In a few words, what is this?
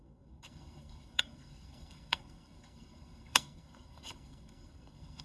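scissors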